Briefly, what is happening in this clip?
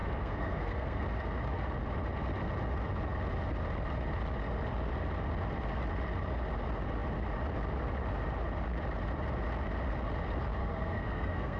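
Engine of a winged dirt-track race car, heard from an onboard camera, running loudly and steadily at high revs with little change in pitch.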